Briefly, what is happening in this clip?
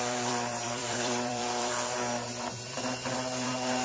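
Electric orbital sander with a round hook-and-loop pad running steadily against a small wooden box, sanding its face smooth. The motor hum shifts in pitch several times as it works.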